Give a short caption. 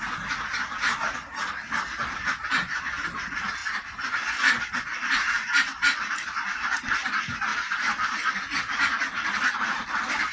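A flock of domestic ducks quacking without pause, many calls overlapping.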